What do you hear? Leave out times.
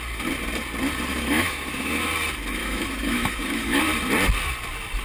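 Single-cylinder two-stroke engine of a 2014 KTM 200 XC-W enduro bike, its revs rising and falling over and over as it is ridden slowly along a slick, rooty trail. Knocks and clatter from the bike over the rough ground come through.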